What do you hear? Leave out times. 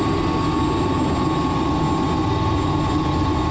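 Mosquito XET kit helicopter's turbine engine and rotor running steadily, heard from the open cockpit: a steady high whine over a low rumble.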